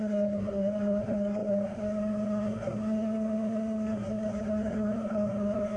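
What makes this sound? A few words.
drone motor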